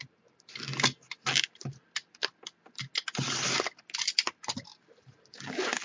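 A knife scratching and slicing along the plastic wrap of a sealed trading-card box, in short bursts of scraping and crinkling with sharp clicks between them.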